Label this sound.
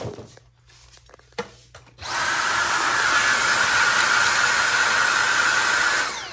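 vacuum cleaner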